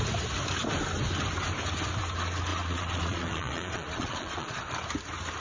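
A litter of Labrador puppies scrambling over wood shavings and eating dry food together from a trough: a steady rustling, crunching noise with occasional small clicks.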